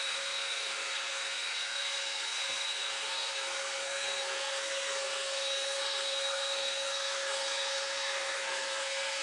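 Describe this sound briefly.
A 780-watt Black & Decker VH780 handheld vacuum cleaner running steadily, a high motor whine over a rush of air, as its crevice nozzle works over car carpet.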